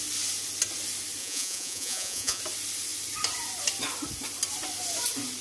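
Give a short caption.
Flat metal spatula stirring and scraping cauliflower and potato pieces in a metal kadai, with many sharp clicks of metal on metal over the sizzle of the vegetables frying in oil.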